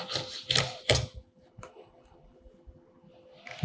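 Fillet knife cutting along a sea bass's rib bones: a few faint, crisp crackles in the first second and a half.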